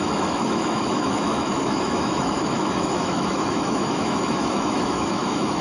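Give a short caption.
Gas torch flame burning steadily with an even, rushing hiss.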